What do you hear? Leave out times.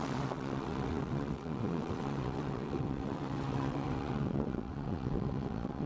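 Outboard motor of an open panga running at a steady speed, a constant low hum, with wind buffeting the microphone.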